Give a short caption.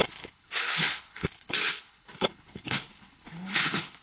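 Quarters dropped one at a time into a coin bank canister.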